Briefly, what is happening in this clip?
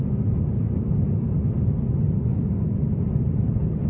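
Steady cabin noise inside an Airbus A321 in flight after takeoff: the engines and the airflow make an even, low rumble that holds at one level, with a few faint brief clicks on top.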